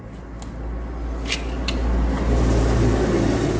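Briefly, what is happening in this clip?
A few light clicks of plastic and cable being handled.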